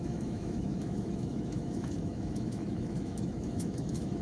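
Steady low roar of a passenger plane's engines and rushing air, heard inside the cabin, with a faint steady whine above it.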